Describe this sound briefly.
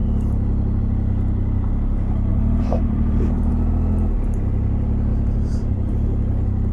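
Triumph Tiger motorcycle's three-cylinder engine running steadily at low revs while the bike is ridden slowly, its note rising slightly a couple of times.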